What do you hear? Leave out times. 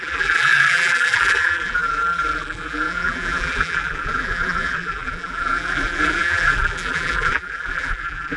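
Dirt bike engine being ridden hard, its pitch climbing and falling through the revs and gear changes.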